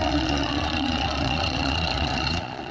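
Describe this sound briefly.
Sonalika DI 50 tractor's diesel engine running steadily as it reverses a loaded trolley over loose soil.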